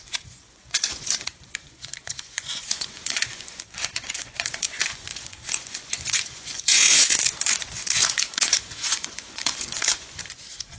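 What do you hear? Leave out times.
Clear plastic wrap being picked at and peeled off a playing-card box, crinkling and tearing in scattered crackles and short bursts.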